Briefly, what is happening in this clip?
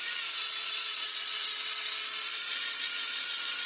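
Angle grinder running with its abrasive disc pressed on a rusty steel beam, grinding the rust off to bare metal.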